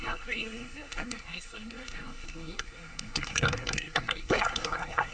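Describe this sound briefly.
Lagoon water lapping and splashing against a camera held at the water's surface.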